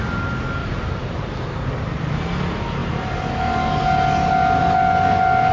Xingzhu St., East Dist., Hsinchu City - in the railroad crossing
In the railway level road, Traffic sound, Train traveling through
Zoom H6 +Rode NT4
Hsinchu City, Taiwan, 13 February 2017